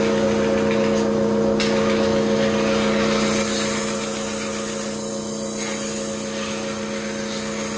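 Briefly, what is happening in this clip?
Kitchen knife being ground on a motor-driven rotating whetstone: a steady motor hum under a grinding hiss.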